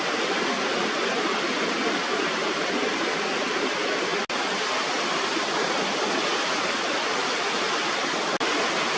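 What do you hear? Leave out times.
Water spilling over a rubber weir in a small waterfall, rushing steadily as a dense, even hiss.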